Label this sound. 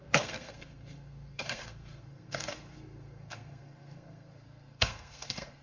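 knocking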